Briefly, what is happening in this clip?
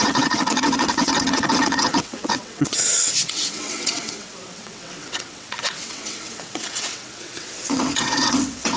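Beaver VBRP milling machine running, its cutter machining a welded cast aluminium plate with a steady hum and a dense scratchy cutting noise.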